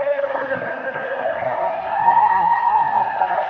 Rue de Bernex, Bernex, Suisse - Swiss Alarm sirens Test
Test des sirènes d'alarme dans toute la Suisse le premier mercredi de février.
Test of alarm sirens throughout Switzerland on the first Wednesday of February.
Rec: Zoom F2n + proceed